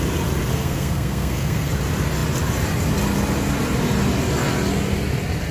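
Small motorbikes and scooters passing one after another in street traffic, their engines running in a steady mix of engine hum and road noise.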